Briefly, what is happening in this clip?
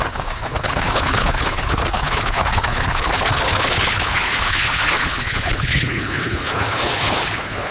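Wind buffeting the microphone of a camera mounted on a fishing boat running at high speed, mixed with rushing water and spray, in a rough crackle.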